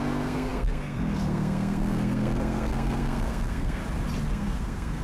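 2017 Mustang GT's 5.0 Coyote V8 through its Ford Performance exhaust (a Borla S-Type design with no x-pipe resonator), heard from inside the cabin while driving: a loud, steady exhaust note that shifts pitch a couple of times.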